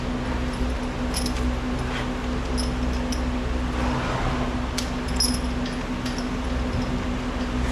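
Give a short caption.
Harness hardware clinking and jingling now and then as a draft-horse harness is handled and fitted, over a steady hum.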